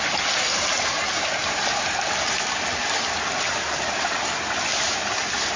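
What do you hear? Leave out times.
Steady rush of flowing water.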